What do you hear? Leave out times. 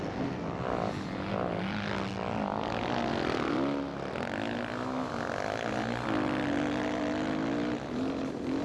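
Motocross bike engine heard close up from the bike as it is ridden, its pitch repeatedly rising and falling as the throttle opens and closes and the gears change.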